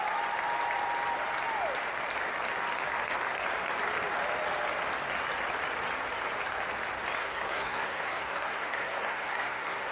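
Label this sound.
applause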